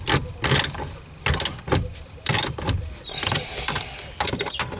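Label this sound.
ratchet wrench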